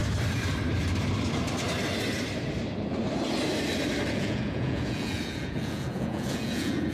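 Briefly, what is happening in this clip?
Double-stack intermodal well cars of a BNSF freight train rolling past close by: a loud, steady rumble of steel wheels on the rails.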